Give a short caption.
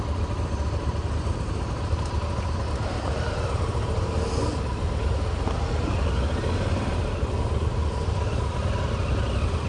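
Motorcycle engine running steadily at low riding speed, heard from a camera mounted on the bike, with wind and road noise; a steady low rumble with no break.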